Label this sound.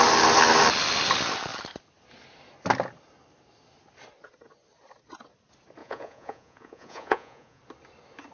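power tool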